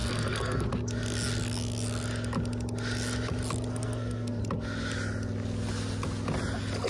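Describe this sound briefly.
A largemouth bass being reeled in to a kayak on a baitcasting reel: scattered light clicks from the reel and line.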